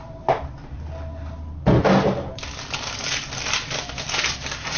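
A foil hockey-card pack is knocked down a couple of times about two seconds in. After that its wrapper crinkles for a few seconds as it is opened.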